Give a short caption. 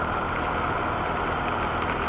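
Rastrojero pickup driving on a rain-soaked road, heard from inside the cab: a steady engine drone mixed with an even hiss of tyres on the wet asphalt.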